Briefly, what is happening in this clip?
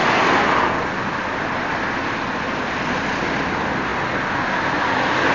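Road traffic noise.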